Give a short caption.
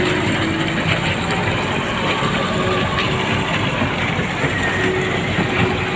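Steady outdoor city ambience.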